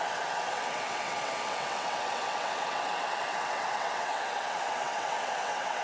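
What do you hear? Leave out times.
Hand-held hair dryer blowing steadily on a rain-wet camera and lens, pushing water out of the small gaps. It makes a constant rushing hiss with a faint steady whine.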